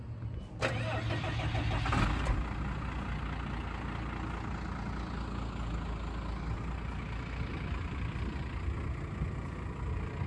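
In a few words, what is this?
truck engine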